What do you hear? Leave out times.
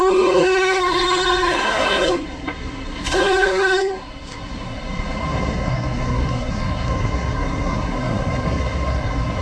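Locomotive horn sounded from inside the cab.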